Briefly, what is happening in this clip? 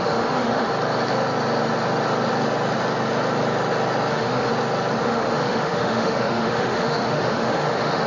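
Bridgeport milling machine running steadily, its countersink cutter taking a light cut along the edge of a mild steel valve chest cover.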